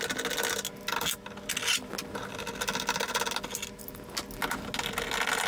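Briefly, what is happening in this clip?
Small metal tools and hardware clinking and rattling, with many sharp clicks, as a socket is handled and the circuit board's hex standoffs are unscrewed.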